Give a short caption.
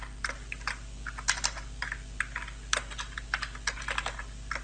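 Computer keyboard being typed on: a faint, uneven run of key clicks.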